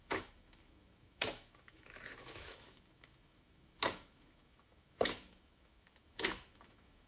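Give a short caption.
Fluffy slime being poked and pulled by hand.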